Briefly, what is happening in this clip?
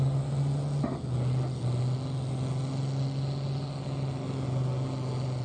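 Farm tractor's diesel engine running hard under load as it pulls a weight-transfer sled down a tractor-pull track: a loud, steady low engine note.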